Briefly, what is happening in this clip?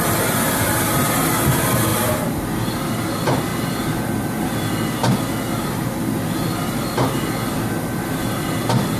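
2005 Haas VF-9/50 CNC vertical mill running, its table traversing under the spindle.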